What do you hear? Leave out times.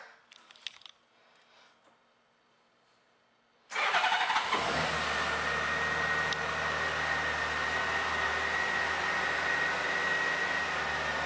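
A 2001 Honda Gold Wing GL1800's flat-six engine. A few clicks come from the ignition key being turned.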